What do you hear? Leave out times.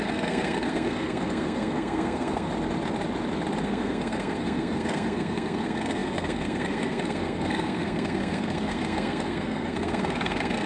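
A field of IAME KA100 100cc two-stroke kart engines idling together, one of them close to the microphone. The sound is loud and steady throughout.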